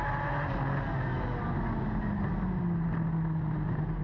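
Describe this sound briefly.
Dirt-track race car's V8 engine at racing speed, heard from inside the cockpit.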